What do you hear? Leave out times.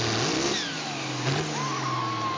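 Ford 9600 pulling tractor's turbocharged diesel, limited to 466 cubic inches, running wide open under load.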